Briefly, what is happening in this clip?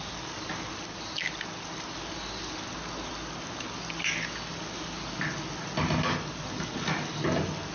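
Potato, onion and tomato mixture sizzling gently in a frying pan on a low flame, with a series of sharp taps and clicks as eggs are cracked and dropped into it.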